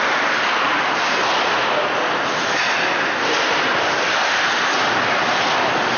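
Ice rink ambience during a hockey game: a steady rushing noise with the scrape of skate blades on the ice mixed in.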